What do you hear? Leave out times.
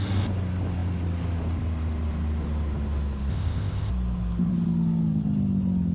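Can-Am Maverick X3 Turbo side-by-side's turbocharged three-cylinder engine running at road speed, heard from the cab. Its pitch rises and falls with the throttle, and the sound changes abruptly several times.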